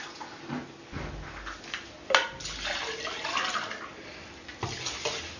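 Water poured from a plastic cup into an aluminium pot of raw rice and sloshed around as the rice is washed, with one sharp knock about two seconds in and a few lighter clicks near the end.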